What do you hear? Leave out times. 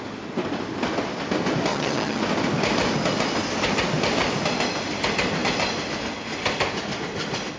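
JR West 115 series electric train passing close by, its wheels clattering over rail joints in regular clicks.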